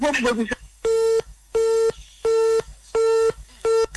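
Telephone busy tone on a phone-in line: one steady pitch beeping in short, even pulses, five of them about three every two seconds, after a moment of speech.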